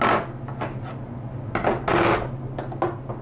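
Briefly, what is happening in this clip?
Foil-lined metal baking sheet set down on a kitchen counter: a string of short clatters and aluminium-foil crinkles.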